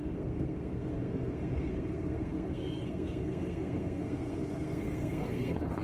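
Steady engine and tyre noise of a moving road vehicle heard from inside its cabin, with a few brief high beeps about halfway through.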